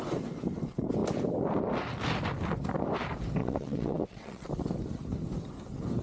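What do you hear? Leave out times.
Skis scraping and sliding on snow with wind rushing over the camera's microphone.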